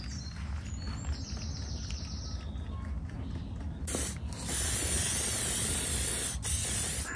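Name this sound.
spray can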